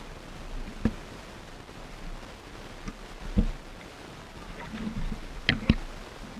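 Water sloshing and swirling as heard by a submerged camera, with a few dull knocks and bumps, two of them close together near the end.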